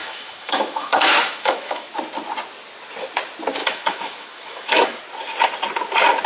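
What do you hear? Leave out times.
Hand work on hard parts: a string of clicks and knocks, with two longer stretches of scraping or rubbing.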